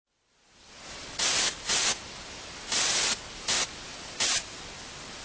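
Television static: a hiss fades in, then crackles up in five short loud bursts before swelling into a steady loud rush near the end.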